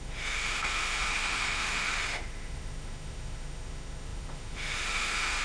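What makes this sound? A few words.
vape atomizer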